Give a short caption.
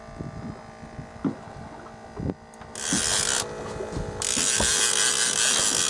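Yamaha 90 outboard motor running steadily at low speed, with water knocking against the hull.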